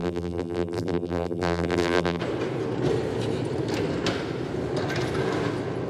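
Hand-pumped rail trolley (handcar) rolling along the track as its handle is pumped up and down: a steady rumble of steel wheels on the rails, with a few sharp clicks and clanks.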